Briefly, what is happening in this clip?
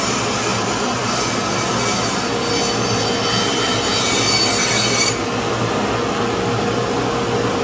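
Band saw running, its blade cutting through a cedar board with a steady whine and rasp; the higher hiss drops away and comes back a few times as the cut goes on.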